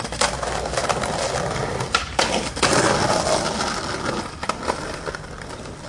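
Skateboard wheels rolling on pavement, with several sharp clacks of the board hitting the ground. The loudest cluster is about two seconds in, and the rolling is quieter near the end.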